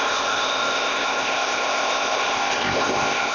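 A steady background hum with several fixed tones over a faint hiss, and one brief tap about two and a half seconds in.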